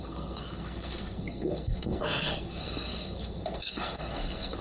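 Tableware handling: a drinking glass put down and the paper lid of an instant-noodle cup peeled open, giving several sharp clinks and knocks and a half-second scratchy rustle about two seconds in.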